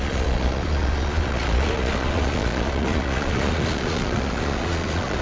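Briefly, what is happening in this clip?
Freight train cars rolling past close by: a steady, loud rumble and roar of steel wheels on the rails.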